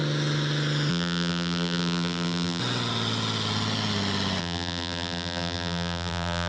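John Deere diesel tractor engine, hot-farm class, pulling a weighted sled at full throttle. It runs steady and high for about two seconds, then lugs down, its pitch falling gradually over the next few seconds as the sled's load builds.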